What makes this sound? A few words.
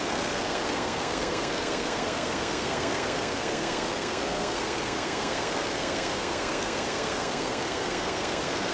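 rocket engine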